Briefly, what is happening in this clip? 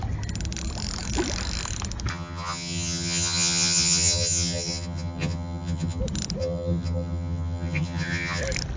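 A rod and reel playing a hooked carp: the reel's clutch ticks in short bursts as the fish takes line.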